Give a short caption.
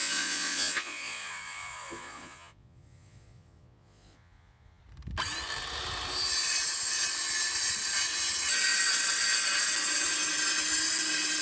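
Handheld circular saw cutting through a wooden headboard panel in two passes.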